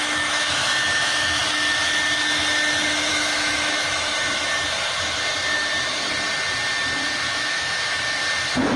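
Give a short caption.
CNC wood router's spindle running at speed with a steady high whine over a broad hiss while its rotary axis carves a wooden log.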